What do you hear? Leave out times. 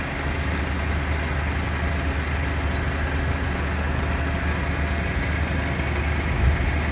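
Skip loader truck's diesel engine idling steadily.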